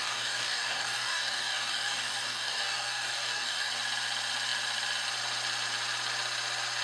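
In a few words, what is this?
milling machine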